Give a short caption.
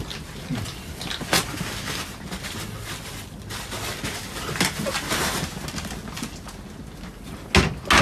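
Irregular clicks, knocks and rustling from wire dog crates being handled over a plastic tarp floor.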